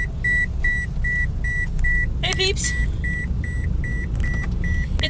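A car's warning chime beeping steadily, a short high beep about two and a half times a second, over a steady low rumble inside the car's cabin.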